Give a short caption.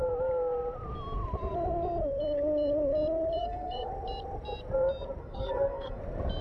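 Wind rushing over the microphone of a paraglider in flight, a loud, steady buffeting. Over it come two runs of quick high beeps from a paragliding variometer, the climb tone that signals rising air: the first early on.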